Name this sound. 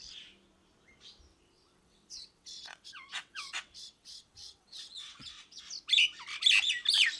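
myna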